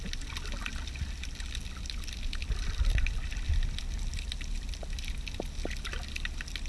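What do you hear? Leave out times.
Underwater sound picked up by a submerged camera.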